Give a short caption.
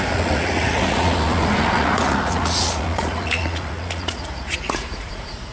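Tennis ball impacts on the courts.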